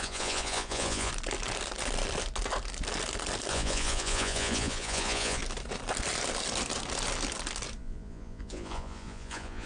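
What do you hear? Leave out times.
Clear plastic packaging crinkling and crackling as hands turn over and handle a plastic-wrapped strip of diamond-painting drill bags.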